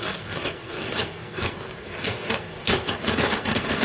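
Box cutter blade slitting the packing tape along the seam of a cardboard shipping box: scattered sharp clicks and scratches, becoming a denser crackle near the end.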